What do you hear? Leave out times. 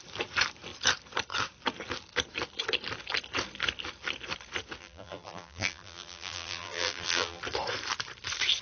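Close-miked eating of fried soft-shell crab: the crisp batter and soft shell crunch and crackle in quick, irregular bites, with wet chewing between them.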